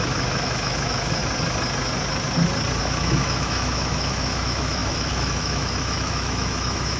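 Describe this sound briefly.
Compact tractor engine running steadily while it moves an empty boat trailer.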